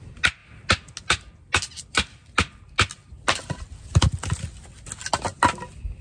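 Wooden baton striking the spine of a Lionsteel M2M fixed-blade knife, driving its 3.5-inch M390 steel blade down through a small stick to split it. Sharp knocks, about two to three a second, coming more unevenly in the second half.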